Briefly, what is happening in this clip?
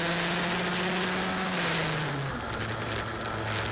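Race car engine pulling hard.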